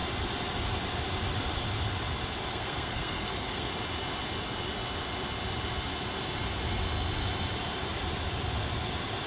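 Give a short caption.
Steady rush of air over the canopy and airframe inside the cockpit of an Alisport Silent-in motorglider gliding with its engine stowed, with an uneven low rumble under it.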